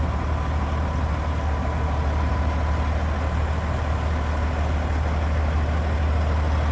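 Semi truck's diesel engine running steadily with a low rumble as the tractor-trailer moves slowly, pulling a heavily loaded flatbed.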